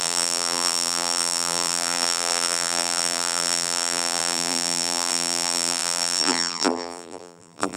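Pressure washer spraying a jet of water onto a car's engine bay and wheel well: a loud, steady hiss with a high steady whine on top. It cuts off suddenly about six seconds in, followed by a couple of clicks.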